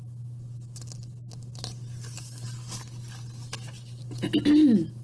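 Paper rustling and crackling softly as a picture book's page is turned by hand. Near the end comes a short, louder vocal sound with a falling pitch, all over a steady low hum.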